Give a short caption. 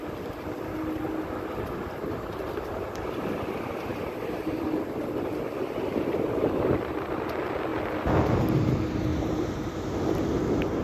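Wind buffeting the microphone of a camera carried by a riding cyclist, with a faint steady hum underneath.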